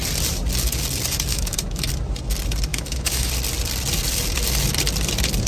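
A car driving, with a steady low rumble of engine and road noise.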